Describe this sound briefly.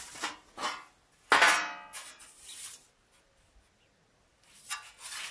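Bent sheet-metal panels being handled: scraping and rubbing of the metal.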